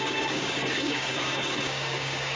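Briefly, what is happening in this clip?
Creality Ender 3 3D printer printing.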